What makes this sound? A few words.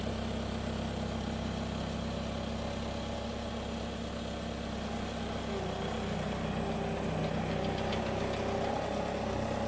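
skid steer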